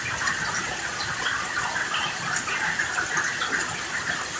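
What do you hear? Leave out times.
Steady rain.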